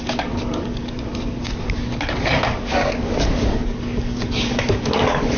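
Plastic LEGO Technic parts clicking and clattering as they are handled, with the gear-packed gearbox assembly set down on a table; the clicks grow denser and louder about halfway through.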